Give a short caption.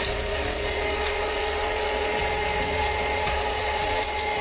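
Small handheld electric grinder-blender running, grinding ehu seeds and uda.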